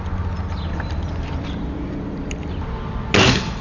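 A single shot from a scoped pellet air rifle, a sharp crack a little over three seconds in, over a low steady hum.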